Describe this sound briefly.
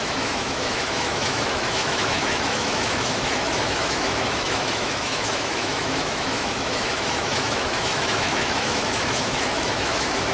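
Torrential downpour: heavy rain falling steadily as a dense, even hiss that never lets up.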